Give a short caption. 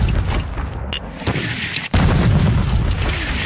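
Mortar shells exploding one after another.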